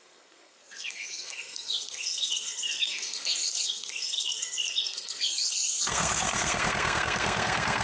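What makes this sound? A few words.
power tool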